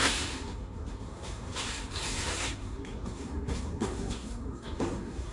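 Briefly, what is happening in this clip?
Rustling and scraping bursts from a cardboard box and its packing being handled, several times.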